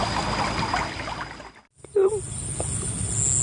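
Shallow river flowing over rocks. About halfway through it cuts out, and after a short loud call, insects chirr steadily at a high pitch with a pulsing beat of about three a second.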